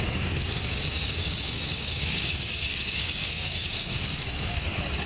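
Steam-hauled train running, heard from an open coach window: a steady heavy rumble of the wheels on the track with wind noise, and a high steady whine that comes in about half a second in.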